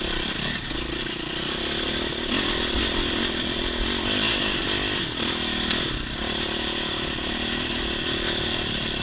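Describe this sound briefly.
Yamaha dirt bike engine running under load on a rocky climb, its pitch rising and falling with the throttle, with rocks clattering and scraping under the tyres.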